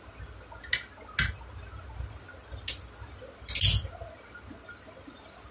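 Screwdriver clicking against the bolts and carbon brush holder on the back of a Lexus LS 430 alternator as the two holder bolts are undone: a few separate sharp clicks, with the loudest cluster about three and a half seconds in.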